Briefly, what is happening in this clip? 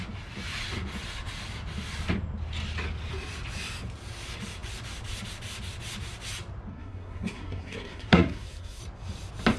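Sanding block rubbed by hand along a wooden 1x6 board.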